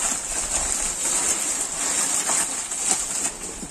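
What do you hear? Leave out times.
Plastic grocery packages crinkling and rustling as they are handled and set down on a wooden table, with a few light knocks, over a steady high hiss.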